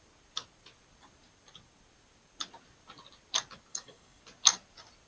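Computer keyboard keys being pressed one at a time while code is edited: a handful of faint, unevenly spaced clicks.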